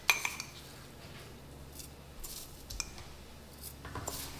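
A metal measuring spoon scooping dried oregano out of a small glass jar and tipping it into mason jars: a few light clicks and soft scrapes of metal on glass.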